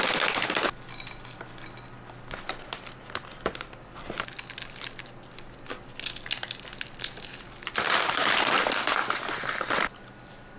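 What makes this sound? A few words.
plastic bag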